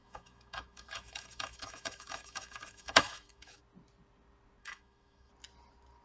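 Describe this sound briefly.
A small precision screwdriver turns screws into the plastic palm rest of a Lenovo ThinkPad T420 laptop, in stretches of fine, rapid ticking.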